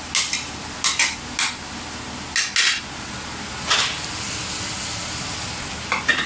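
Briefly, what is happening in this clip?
A metal ladle knocking and scraping against a pot while stirring chopped pig face meat frying in it, over a steady sizzle.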